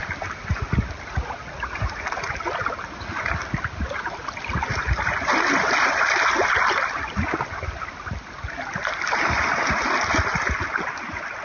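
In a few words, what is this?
lapping waves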